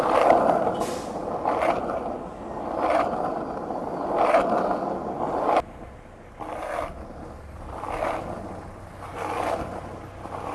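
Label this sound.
handling noise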